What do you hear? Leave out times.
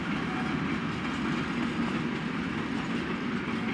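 Freight train wagons rolling past on the track. The sound holds steady.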